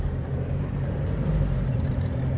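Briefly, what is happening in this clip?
Oliver 66 tractor's engine running steadily as the tractor rolls down off a teeter ramp and pulls away.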